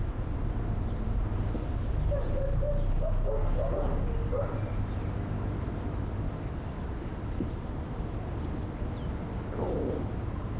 Churchbell Village
A small village in Switzerland. The church clock strikes 5 p.m. You can hear a distant sport plane and quietly a car. At the end a dog barks.